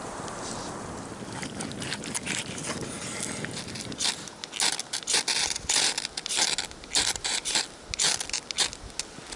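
Ferro rod scraped with a striker about a dozen times in quick, uneven strokes, sharp rasping scrapes throwing sparks onto wood shavings to light the tinder. A steady low rumble of wind runs under it.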